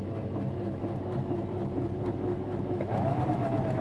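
Janome FD206 sewing machine running steadily, stitching the narrow zigzag of step 1 of a four-step buttonhole. Its motor whine steps up in pitch about three seconds in.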